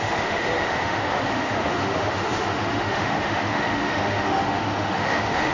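Tatra 815 8x8 truck's diesel engine running steadily at low, even revs while the truck crawls across a dirt slope, with a steady high whine over the engine note.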